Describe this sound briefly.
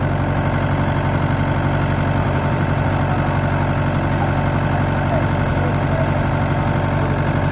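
Mahindra 5045 tractor's diesel engine idling steadily, its pitch and level unchanged throughout.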